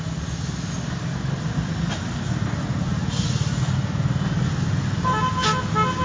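Steady rumble of road traffic, with a vehicle horn honking in a quick series of short toots about five and a half seconds in, the loudest sound here. A brief hiss comes about three and a half seconds in.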